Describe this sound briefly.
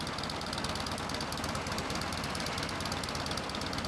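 Steady motor-vehicle engine noise with a fast, even pulse, from the passing motorcade.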